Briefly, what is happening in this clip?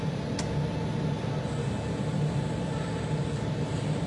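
Steady machine hum of shop machinery in a large workshop.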